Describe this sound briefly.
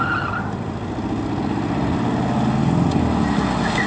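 Volkswagen Karmann Ghia's air-cooled flat-four engine revving up and down as the car is driven hard around a cone course, with short tyre squeals on the turns.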